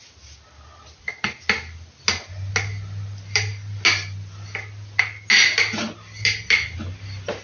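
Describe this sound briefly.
Wooden rolling pin rolling out thick dough on a floured counter.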